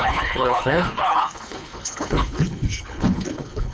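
Men's voices talking excitedly for about the first second and a half, then wind and water noise around a small boat, with a few faint knocks.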